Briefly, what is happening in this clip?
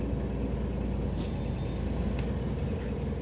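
Heuliez GX127 bus heard from inside the cabin, engine and road noise running steadily.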